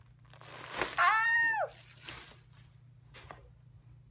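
Plastic bag crinkling as a wrapped hood is pulled from a box, then a short high-pitched excited squeal about a second in, falling in pitch at its end, followed by light rustling.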